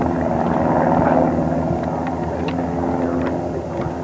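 Titan Tornado light aircraft flying overhead, its propeller engine giving a steady drone.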